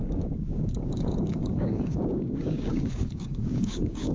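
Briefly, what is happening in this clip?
Wind buffeting the microphone, with water slapping and lapping against a kayak hull, in a loud, uneven rush with many brief gusts and splashes.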